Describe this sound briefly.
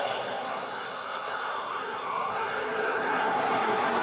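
Fire engine's Federal Q mechanical siren and the passing truck.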